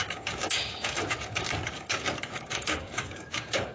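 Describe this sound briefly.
Hydraulic floor jack being pumped to lift a motorcycle sidecar.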